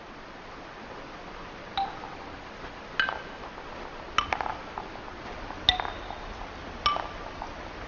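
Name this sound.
xylophone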